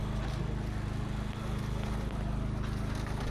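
Small engine running steadily at constant speed, as a hydraulic rescue-tool power unit does while powering the extrication tools. A few short, sharp metallic clicks sound over it about one and two seconds in.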